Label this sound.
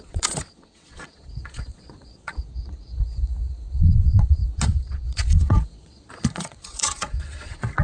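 tool strikes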